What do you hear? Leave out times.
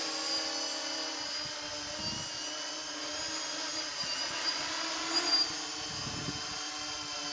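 Quadcopter's four electric motors and propellers humming steadily while it hovers under altitude hold, the pitch wavering slightly as the flight controller trims motor speeds.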